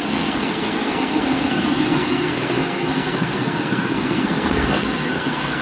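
iRobot Roomba i7 robot vacuum running over carpet: a steady hum of its vacuum motor and brushes, with one brief knock about five seconds in.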